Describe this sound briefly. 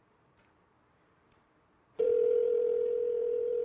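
Telephone ringback tone from an iPhone placing a call: a pause.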